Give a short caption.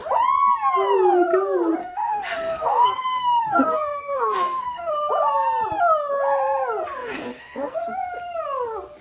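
Young puppies howling: a quick string of short, high, arching yowls.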